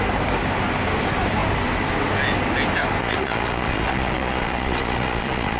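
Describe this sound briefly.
Steady city street background noise, mostly a low rumble.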